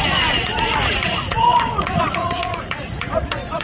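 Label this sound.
baseball bat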